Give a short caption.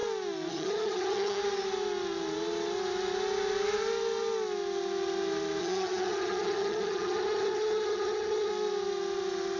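Motors and propellers of a 250-size FPV racing quadcopter, heard through its onboard camera: a loud, steady whine that bends up and down in pitch as the throttle changes.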